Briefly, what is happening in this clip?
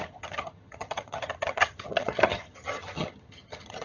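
Scissors cutting through printed paper in runs of snips, with the paper rustling as it is turned.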